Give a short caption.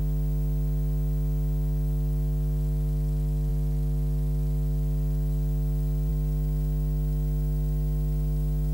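Steady electrical mains hum, a low buzz with a stack of overtones and a faint hiss, unchanging.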